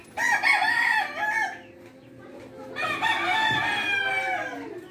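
A rooster crowing twice, the second crow longer and falling in pitch at its end.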